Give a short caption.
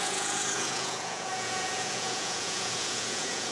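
Double-stack container well cars of a long freight train rolling past: a steady, loud grinding of steel wheels on rail.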